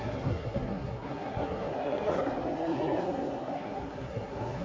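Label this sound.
train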